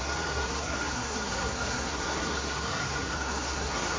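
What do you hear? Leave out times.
Aircraft engines running steadily, heard inside the cockpit: a low drone with a thin, steady high whine over it.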